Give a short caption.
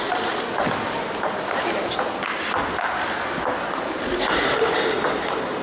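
Table tennis ball clicking off the rackets and the table in a long rally.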